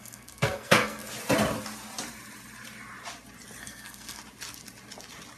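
Cookware clatter: a frying pan and metal tongs knocking three times in quick succession as the pan is handled and set aside, followed by a faint steady hum.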